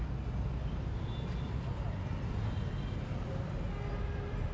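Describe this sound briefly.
Street traffic at a busy intersection: passing motorbikes and other vehicles with people's voices in the background.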